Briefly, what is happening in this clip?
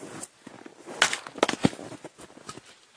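Hatchet splitting firewood on a chopping block.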